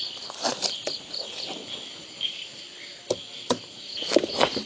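Freshly ground urad dal batter being scooped by hand out of a stone grinding mortar into a steel bowl: scattered sharp knocks and wet slaps, several close together near the end. Insects chirr steadily behind it.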